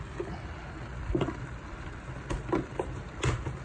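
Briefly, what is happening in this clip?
Collard greens and sausage cooking in a stir-fry pan: a faint, steady low hiss. Several sharp clicks and knocks come through it.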